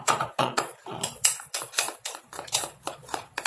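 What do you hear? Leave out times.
Metal spoon clinking rapidly against a small glass bowl as an egg and crispy-fry flour are beaten into a batter.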